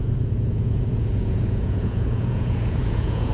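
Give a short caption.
Ford Mustangs driving together in slow city traffic, heard from outside the car: a steady low engine and road rumble.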